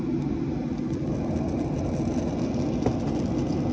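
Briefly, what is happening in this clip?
Boeing 737 jet engines and airflow heard inside the passenger cabin: a steady, loud rumble.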